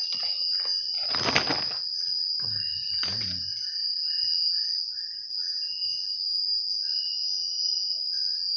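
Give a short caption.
Night insect chorus: crickets trilling steadily at a high pitch.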